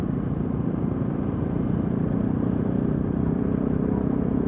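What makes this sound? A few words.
motorcycle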